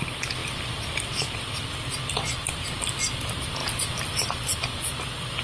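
Domestic cat licking a ceramic food bowl clean: faint, irregular little clicks of its tongue against the bowl, several a second.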